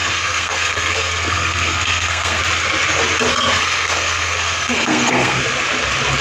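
Marinated chicken pieces sizzling steadily in hot oil in a kadai over high heat while being stir-fried, the spatula scraping and knocking against the pan a few times, about one and a half, three and four and a half seconds in. The marinade's moisture is cooking off as the meat browns.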